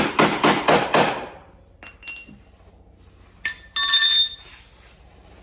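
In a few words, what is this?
hammer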